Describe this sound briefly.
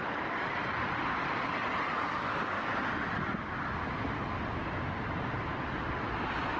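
Boeing 737 MAX jet engines (CFM LEAP-1B) at takeoff power during the takeoff roll: a steady, loud rushing noise.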